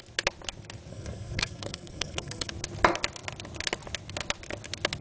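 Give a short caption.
Wood fire crackling and popping in a fireplace: many sharp, irregular pops all the way through over a low rumble of the flames.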